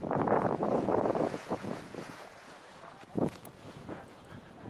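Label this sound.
wind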